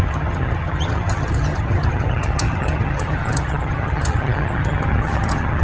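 Birds feeding at a wire-cage tube seed feeder: a scatter of faint sharp clicks and ticks of pecking at the feeder, with a faint thin bird note a few seconds in. Under it runs a low steady outdoor rumble that grows louder near the end.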